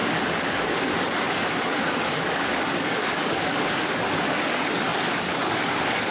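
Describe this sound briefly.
Muddy rainwater runoff rushing and splashing over rocks in a small cascade of a rambla, a normally dry gully, running after heavy rain. The rush is loud and steady throughout.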